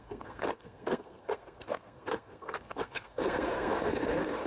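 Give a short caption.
A person eating ramen close to the microphone.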